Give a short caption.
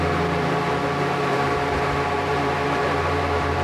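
Honda Civic Type R EP3's K20 four-cylinder engine running on a chassis dyno, holding a steady speed with an even drone and no revving.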